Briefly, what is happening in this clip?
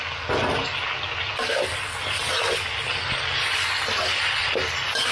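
Duck stir-frying for pad kra pao, sizzling steadily in a hot pan.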